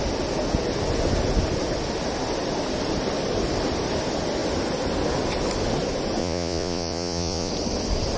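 Swollen, fast-flowing river rushing over rapids: a steady wash of churning water, with a low rumble of wind on the microphone.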